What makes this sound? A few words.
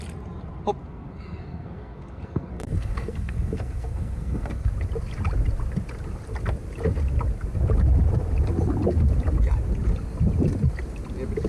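wind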